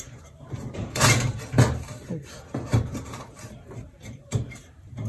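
Hands fitting a replacement igniter and its cable into a Bosch gas cooktop's sheet-metal burner base: a handful of scattered clicks and knocks of the parts against the metal, with rubbing and handling noise between them.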